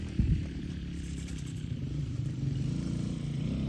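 An engine running steadily, a low even hum, with a brief click near the start.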